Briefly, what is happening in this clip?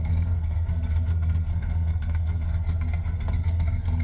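1964 Pontiac GTO Tri-Power's 389 V8 exhaust, heard close to the tailpipe, running at a steady low burble as the car creeps along at low speed.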